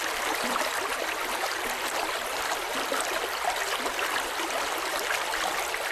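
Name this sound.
river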